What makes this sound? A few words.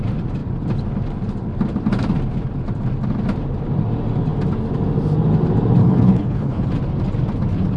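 motorhome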